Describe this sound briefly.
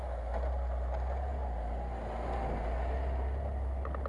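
Lada Niva 4x4's engine running steadily under load as it crawls across a steep slope.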